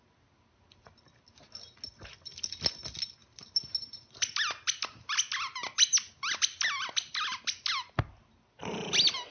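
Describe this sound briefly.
Dog chewing a squeaky toy football.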